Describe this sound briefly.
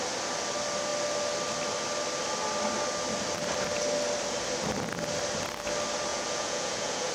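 Steady running noise inside a moving light-rail train's cabin, with faint steady whining tones from the train's drive over the rush.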